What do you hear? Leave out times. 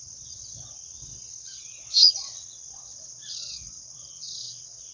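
Papa-capim seedeater calling.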